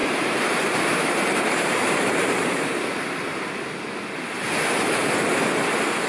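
Small waves washing onto a sandy lake beach, a steady surf noise that swells about two seconds in and again near the end.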